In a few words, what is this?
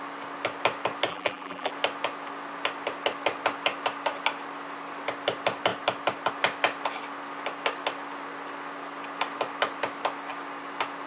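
mallet and gouge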